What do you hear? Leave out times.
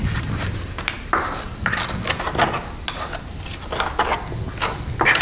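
Metal putty knife scraping and clicking against a small metal bowl as filler paste is mixed and scooped up: a run of short, irregular scrapes and clinks.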